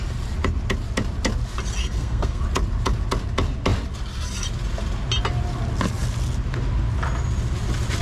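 Cleaver chopping meat on a chopping block: quick sharp chops about three a second for the first half, then slower and more scattered. A steady low rumble of street traffic runs underneath.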